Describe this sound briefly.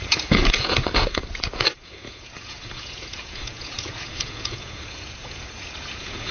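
Shallow water sloshing around a wading angler, with small knocks and clicks from handling the spinning rod and reel.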